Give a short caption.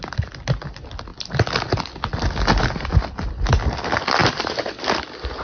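Packaging crinkling and rustling as it is unwrapped and handled.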